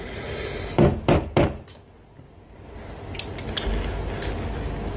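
A stuck jar lid being gripped and twisted by hand, with three sharp knocks about a second in, then faint handling and rubbing sounds.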